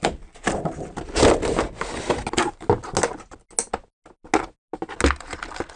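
Cardboard model-horse box with a plastic window being opened by hand: irregular knocks, scrapes and crinkles of cardboard and plastic packaging, with sharper knocks about one and a half seconds in and again near the end.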